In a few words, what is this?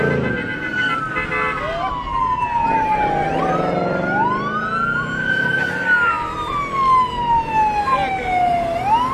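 police siren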